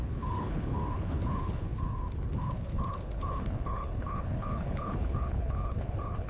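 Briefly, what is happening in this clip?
Strong wind noise on the microphone of a paraglider in flight.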